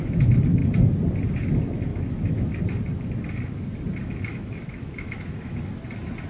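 Low rumble of thunder, loudest about half a second in and slowly easing off, over steady heavy rain with scattered drops ticking close by.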